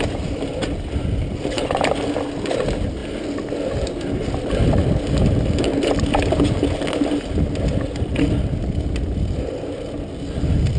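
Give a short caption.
Mountain bike riding fast down a dirt forest trail: a steady low rumble of the tyres rolling over dirt, with frequent clicks and rattles from the bike over bumps.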